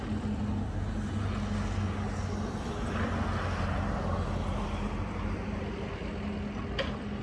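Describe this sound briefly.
Diesel engines of a crawler bulldozer and a CAT 312C excavator running as they push and dig soil, a steady drone.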